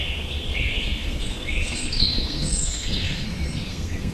Soundscapes > Nature
250418 11h11 Gergueil Forest Ambience ORTF
Subject : Ambience of a Forrest area WWN from Gergueil. Date YMD : 2025 04 18 11h11 Location : Gergueil France. GPS = 47.24638526182666, 4.804916752904791 Hardware : Tascam FR-AV2, Rode NT5 in a ORTF configuration with WS8 windshield Weather : Half cloudy grey, half sunshine, a little chilly in a t-shirt but ok. (12°ish?) Little to no wind. Processing : Trimmed and Normalized in Audacity. Probably some fade in/out.
2025, 21410, april, Birds, Bourgogne-Franche-Comte, cote-dor, Countryside, Cte-dOr, Field-recording, Forest, FR-AV2, Gergueil, Nature, NT5, Peaceful, Rode, spring, Tascam